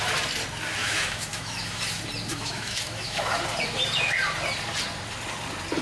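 Birds chirping in short calls, one clear falling call about three and a half seconds in, over a steady low hum and a few scattered clicks.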